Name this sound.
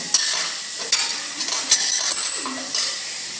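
gym equipment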